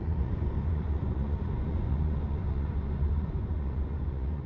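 Steady low road and engine rumble inside a moving car's cabin, broken by a momentary dropout just after the start and fading out near the end.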